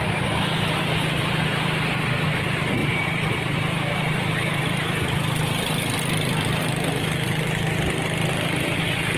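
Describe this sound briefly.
Motorcycle engine running steadily on the move, with wind and road noise and other traffic passing.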